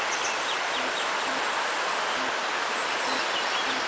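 Outdoor gorge ambience: a steady rushing noise with small birds chirping briefly now and then.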